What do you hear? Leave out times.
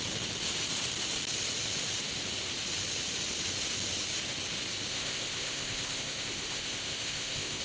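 Steady rush of wind over a camera mounted on the wing of a Grob G109 motorglider in flight, with no engine note standing out.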